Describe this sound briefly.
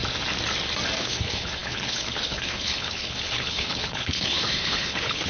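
Thick egusi soup of ground pumpkin seeds bubbling and sizzling as it simmers in an uncovered pan, with scattered small pops.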